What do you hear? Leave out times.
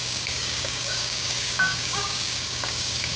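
Chopped onions sizzling in hot oil, stirred with a spatula that clicks and scrapes against the pan now and then.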